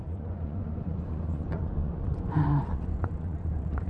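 Steady low rumble of wind and tyre noise from a bicycle moving over brick paving. A short pitched tone sounds about two and a half seconds in, and a few faint clicks are heard.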